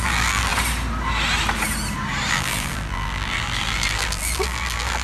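Radio-controlled Western Star dump truck driving slowly over dirt, its electric drive running with a steady low rumble, with a series of short squeaky, rasping sounds and a few light ticks over it.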